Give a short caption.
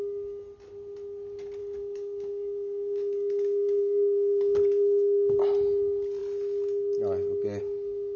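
A steady 400 Hz test tone from a Nakamichi ZX-7 cassette deck, used as the reference tone for checking level and azimuth.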